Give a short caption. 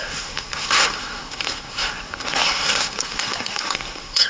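A plastic food bag crinkling as it is handled and spooned from, with a few sharp clinks of a spoon against a stainless steel camp mug, two of them ringing briefly.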